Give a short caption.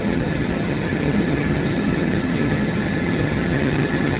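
Steady engine rumble running throughout.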